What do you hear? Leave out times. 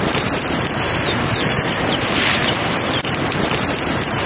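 Hot fat sizzling and spitting in an iron wok over a wood fire.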